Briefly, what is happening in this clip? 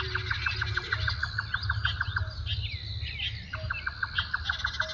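Woodland birdsong.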